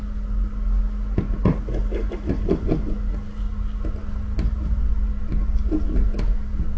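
Scattered light clicks and taps of small repair tools on an iPhone's internals while the rear camera bracket is being taken out, over a steady low hum.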